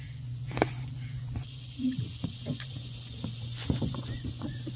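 Steady high-pitched drone of insects in the riverside woods, with a few scattered light clicks and knocks. A low hum underneath stops about one and a half seconds in.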